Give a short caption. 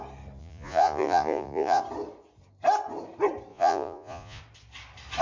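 Boerboels (South African mastiffs) barking over and over in quick runs, with short pauses between the runs.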